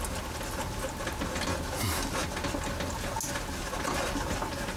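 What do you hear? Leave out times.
Whisk stirring barbecue sauce in a saucepan: a soft, steady swishing with a few light taps of the whisk against the pan.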